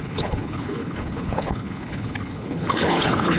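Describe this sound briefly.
Scattered knocks and clicks of gear being handled on a paddle board over a low steady rumble.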